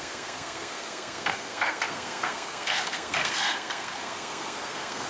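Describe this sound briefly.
Wind buffeting the microphone over street traffic noise.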